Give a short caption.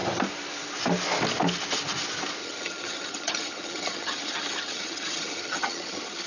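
Towel rubbing over toy model cars, with scattered small knocks and clicks as the cars are handled.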